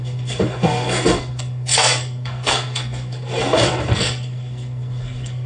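Metal kitchen utensils clinking and scraping against a stainless steel mixing bowl in a handful of separate knocks, over a steady low hum.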